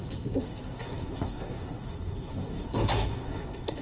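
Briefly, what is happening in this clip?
Kittens scampering and playing.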